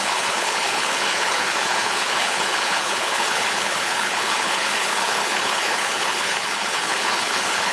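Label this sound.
propane torch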